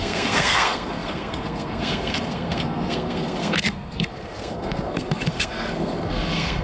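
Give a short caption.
A rock climber's movement on the rock: jacket fabric scraping and rustling.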